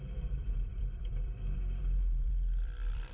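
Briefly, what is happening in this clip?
Trailmaster 150 go-kart's small engine running under way on dirt, heard close from a camera on the kart, its engine speed rising and falling.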